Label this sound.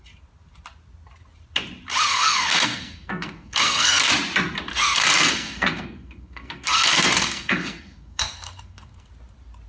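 cordless drill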